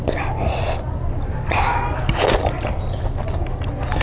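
Close-miked chewing of a mouthful of rice and curry: wet mouth and chewing sounds, with a few louder moments about half a second, under two and about two and a half seconds in.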